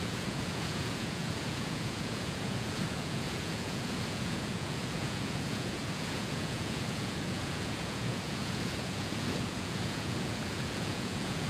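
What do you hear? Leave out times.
Whitewater rapids of a swollen river rushing over rock ledges: a steady, unbroken rush of churning water.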